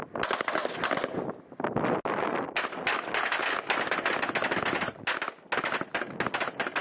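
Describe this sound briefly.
Several rifles firing at once on a firing line, the shots overlapping in rapid, irregular volleys.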